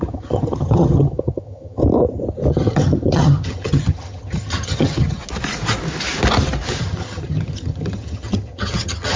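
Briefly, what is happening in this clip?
A cardboard box being handled and opened by hand: flaps and lid scraping and rustling, with scattered knocks and taps.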